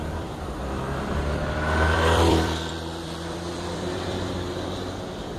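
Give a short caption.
Honda Rebel CMX250 motorcycle passing by.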